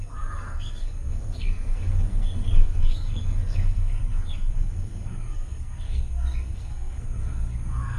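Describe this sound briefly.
Several birds calling, many short chirps and calls at different pitches, over a steady low rumble.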